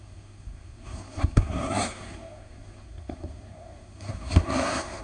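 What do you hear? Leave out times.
Needle and silk thread being drawn through 11-count cross-stitch fabric, stitch after stitch.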